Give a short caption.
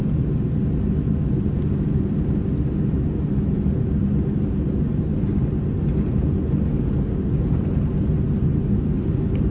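Boeing 787-9's GEnx turbofan engines at takeoff thrust during the takeoff roll, heard inside the cabin as a loud, steady, deep rumble.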